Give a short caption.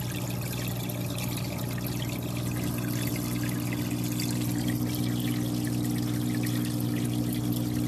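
Fish-tank filter pump running: water trickles and splashes steadily into the tank over a steady low electric hum from the pump motor.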